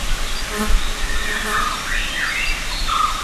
Forest Sounds Stereo
Short audio of forest sounds recorded from Nilgiri forests in the Western Ghats in India. Birds and general ambience. A fly buzzes close to the mic once.
ambiance, ambience, ambient, bird, birds, birdsong, field-recording, forest, india, morning, nature, nilgiris, spring, western-ghats